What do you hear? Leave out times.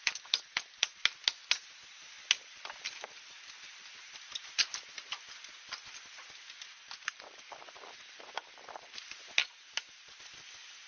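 Birch firewood being split with an axe inside a tyre, and the split pieces knocked together as they are handled and stacked: a run of sharp wooden knocks and clacks, with a few fuller thuds among them.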